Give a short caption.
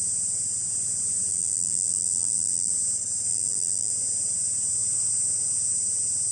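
A dense chorus of insects buzzing steadily at a high pitch.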